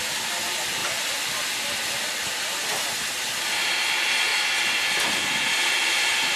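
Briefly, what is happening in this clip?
Ja class steam locomotive Ja 1275 standing and hissing steam steadily.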